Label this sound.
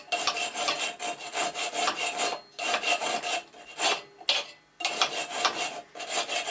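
metal file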